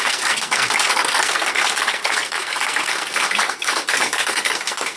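A small group of people applauding, many hands clapping in a dense, steady run that thins out near the end.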